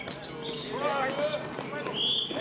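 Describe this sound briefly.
Floorball play: plastic sticks clacking against the ball and court.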